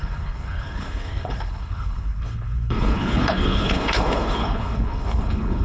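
Daihatsu Hijet kei truck's rear tailgate being unlatched and lowered, with sharp metal latch clicks about three and a half seconds in, over a steady rumble of wind on the microphone.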